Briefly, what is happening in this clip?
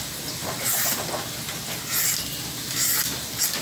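Y-peeler shaving strips of skin off a firm papaya.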